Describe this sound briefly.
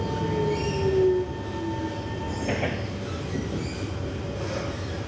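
Singapore MRT train heard from inside the carriage as it brakes into a station.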